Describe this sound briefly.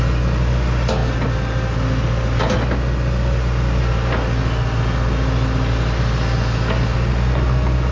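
Hitachi 120 excavator's diesel engine running steadily, with a few sharp metallic clanks from the machine at irregular intervals.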